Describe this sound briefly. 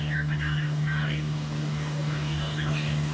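Steady low hum of a Jungle Cruise tour boat's motor running under way, with water noise around it.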